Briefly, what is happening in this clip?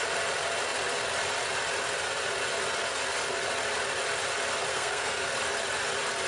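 Benchtop mini metal lathe running, its tool taking a rough cut along an aluminium pipe: a steady motor-and-cutting noise.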